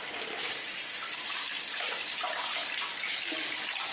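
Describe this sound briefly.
Kitchen tap running, the stream splashing over hands and pieces of fish being rinsed in a stainless steel sink, with an uneven spattering hiss as the hands move through the water.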